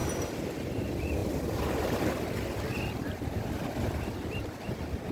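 Sea surf washing up the beach, with wind buffeting the phone's microphone.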